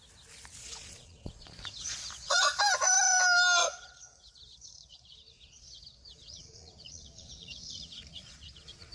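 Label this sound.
rooster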